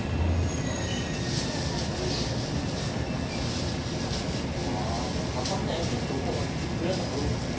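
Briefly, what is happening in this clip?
Steady running rumble of a Line 1 electric commuter train, heard from inside the carriage: wheels on the rails and the train's motors.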